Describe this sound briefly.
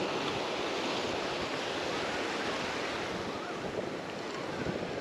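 Surf washing in steadily around the feet in shallow water.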